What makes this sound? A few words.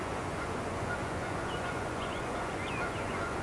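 birds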